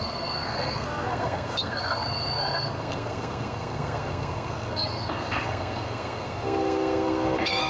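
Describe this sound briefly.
Birds over open water calling.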